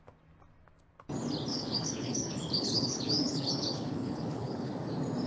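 A chorus of many birds chirping and twittering over a steady outdoor hiss, starting suddenly about a second in. Before that there are only faint scattered clicks.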